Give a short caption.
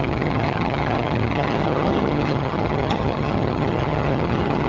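Rebuilt Motor Rail 'Tin Turtle' two-foot-gauge locomotive running along the track: steady engine noise, with irregular clicks and clanks from the wheels and running gear over the rails.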